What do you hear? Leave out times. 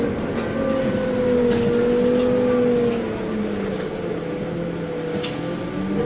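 Mercedes-Benz Citaro O 530 CNG city bus heard from inside the passenger cabin. The natural-gas engine's note falls and quietens as the bus slows.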